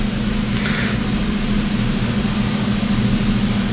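Steady machine hum with a constant low tone over an even hiss, from shop machinery running at idle.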